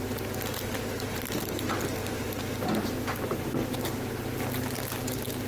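Clear plastic bags and foil pouches of packaged earrings crinkling and rustling as they are picked up and dropped back into a pile, with irregular sharp crackles over a steady low hum.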